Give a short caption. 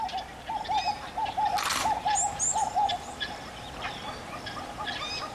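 Birds chirping and trilling in woodland.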